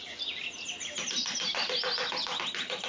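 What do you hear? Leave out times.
Songbirds chirping and calling.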